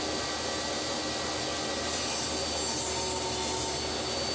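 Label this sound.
table saw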